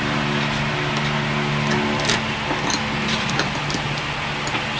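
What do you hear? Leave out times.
Scattered plastic clicks and knocks as an action-camera chin mount and its thumbscrew are handled and fitted against a full-face motorcycle helmet.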